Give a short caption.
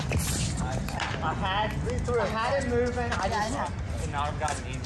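Pickleball rally.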